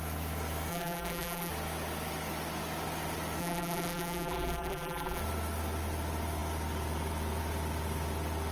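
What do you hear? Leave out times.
Kubota V1505 four-cylinder diesel engine of a Timberking 2000 hydraulic bandsaw mill running steadily, with the band blade sawing through a cedar log.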